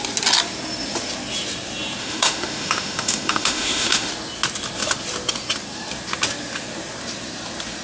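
Sharp plastic clicks and snaps from a Lenovo ThinkPad T430 laptop's case being handled and pried at by hand, in irregular clusters: a burst near the start, the loudest run between about a quarter and half of the way through, and a few scattered clicks after.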